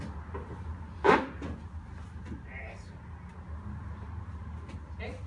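A single sharp slap on a training mat about a second in, as the partner is taken down in the ikkyo arm-lock pin. Faint scuffs and rustles of feet and clothing follow.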